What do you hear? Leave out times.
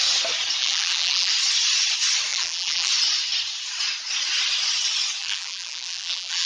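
Chopped tomatoes sizzling loudly in hot oil in a pan.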